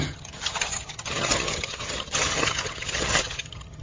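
Plastic bags of candy crinkling and rustling as a hand rummages through them and pulls them off a shelf, in irregular small crackles.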